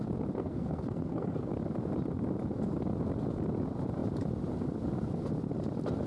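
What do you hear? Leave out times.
Train running along the line, heard from the cab: a steady rumble from the engine and the wheels on the track.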